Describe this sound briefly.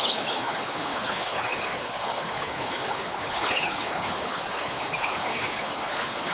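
Goldfinch twittering in quick, short chirps.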